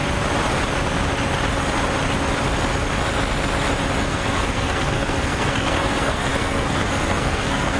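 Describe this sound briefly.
Model airplane's motor and propeller running steadily, picked up by the onboard camera under heavy wind rush, with a high whine over the hum.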